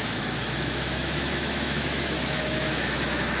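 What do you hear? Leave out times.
A concrete mixer truck drives past.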